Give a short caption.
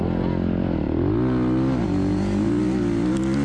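Motocross dirt bike engine revving hard and backing off over and over.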